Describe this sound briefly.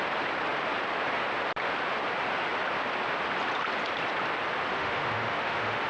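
Steady rush of flowing creek water, with a few faint ticks.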